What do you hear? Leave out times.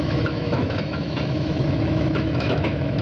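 Diesel engine of a Sumitomo tracked hydraulic excavator running loud and steady as the arm works, its note shifting up and down a little.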